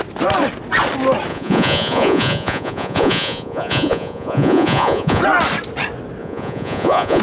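Sword blades clashing: repeated sharp metal clangs that ring briefly, with a short lull near the end before two more clangs.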